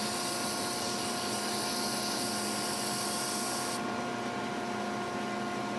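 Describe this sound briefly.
Wood lathe and 3/4 horsepower wall-mounted dust collector running steadily with a constant motor hum.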